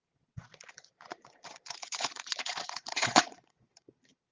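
Clear plastic wrapper of a trading card pack crinkling and crackling as it is handled. The crackling is densest for about a second and a half in the middle, then thins to a few scattered ticks.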